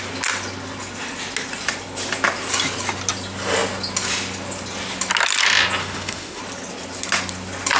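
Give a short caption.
Hard plastic clicking and clattering from a homemade Lego gumball machine being worked by hand, with gumballs knocking against the Lego bricks, in scattered bursts of quick clicks and rattles throughout. A faint steady hum lies underneath.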